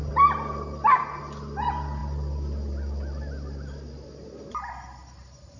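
Foxhounds of a hunting pack baying: about five separate calls, with a gap in the middle, over a low rumble that stops about four and a half seconds in.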